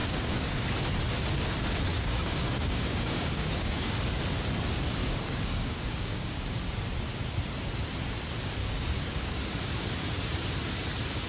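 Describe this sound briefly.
Strong wind gusting through the trees and rustling dry autumn leaves.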